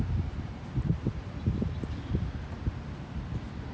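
Low, uneven wind rumble on the microphone with a few faint soft thumps.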